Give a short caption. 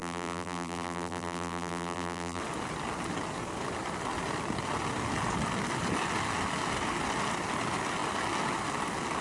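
Heavy rain falling steadily on wet ground and grass: an even hiss.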